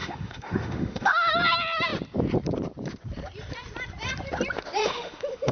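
Children running on grass: repeated thudding footfalls, with a child's high-pitched wordless yell about a second in and fainter voices later.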